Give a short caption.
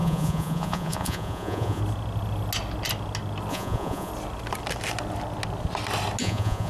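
Scattered metallic clicks and clinks of hand tools, a socket, wheel lock adapter and lug nut, being handled and fitted at a truck wheel.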